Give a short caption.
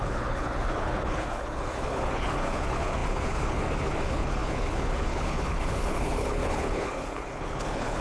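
Yamaha Majesty 155 scooter's single-cylinder engine running on the move through traffic, under a steady low rumble of wind on the microphone.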